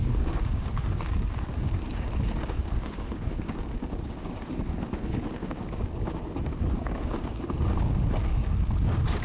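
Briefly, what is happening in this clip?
Mountain bike descending a rough forest trail at speed: steady wind rumble on the handlebar camera's microphone and tyre roar over gravel and dirt, with a few sharp clicks and knocks from the bike over bumps.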